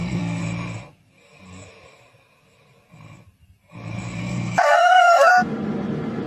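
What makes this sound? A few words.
rooster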